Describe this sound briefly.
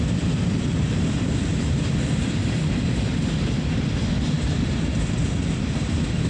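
Freight train cars rolling past: loaded steel-coil cars, a covered hopper and tank cars, their steel wheels on the rails making a steady, low rumble that does not let up.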